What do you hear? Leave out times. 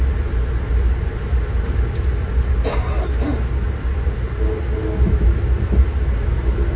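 Amtrak Northeast Regional passenger coach heard from inside while running at speed.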